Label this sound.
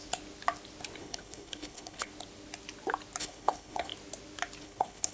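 clicking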